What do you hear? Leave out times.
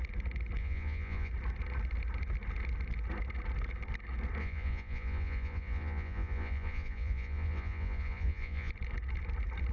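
Mountain bike rolling fast down a rough dirt trail: a constant loud rumble from wind buffeting the microphone and the tyres and frame over the ground.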